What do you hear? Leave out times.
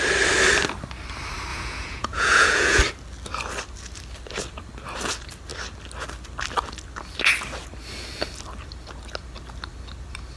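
Mouth sounds from a large wad of bubblegum (eighteen pieces of Ice Cubes Bubble Breeze).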